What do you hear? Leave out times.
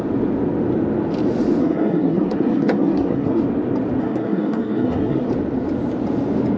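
Steady road and engine noise of a moving car, heard from inside its cabin, with a few faint clicks.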